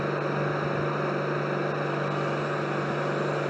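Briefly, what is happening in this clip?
Radio-controlled model DUKW amphibious truck running on the water, heard from on board: a steady hum with several held tones over a rush of noise.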